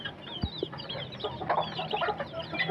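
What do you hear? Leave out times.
Chickens calling: a hen clucking among chicks peeping, many short calls in quick succession.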